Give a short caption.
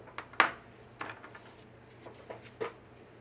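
Handling sounds: short scratchy rubbing of plastic-gloved hands on a 3D-printed resin piece.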